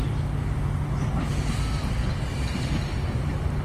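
D1-class Siemens Combino low-floor tram running slowly on the track, a steady low hum.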